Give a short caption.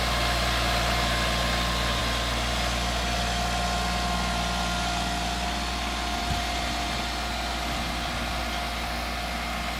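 New Holland TC30 compact tractor's three-cylinder diesel engine running steadily at low speed while it pulls a loaded wooden trailer.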